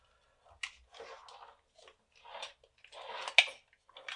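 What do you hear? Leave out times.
A USB-C laptop dock's circuit board being fitted into its plastic case by hand: scraping and rustling of plastic with scattered clicks.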